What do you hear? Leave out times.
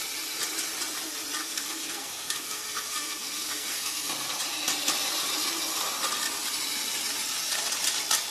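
Battery-powered Tomy Plarail toy train running along plastic track: a steady noisy whir with scattered sharp clicks.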